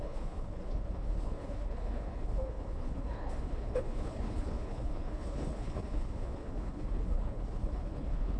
Subway T Mariatorget, West entrance. Walking around in the ticket hall.
Stockholm, Sweden